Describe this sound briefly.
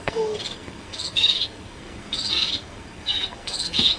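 Society finches giving a series of short, high chirping calls, about ten in all, several coming in quick pairs.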